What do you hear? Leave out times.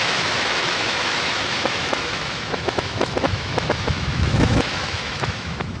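Fireworks played backwards.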